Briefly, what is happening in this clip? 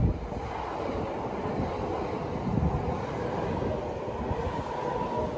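Electric commuter train passing close by: a steady rumble with the wheels thumping over the rail joints in clusters as each bogie goes over, and a ringing squeal from the wheels on the curve.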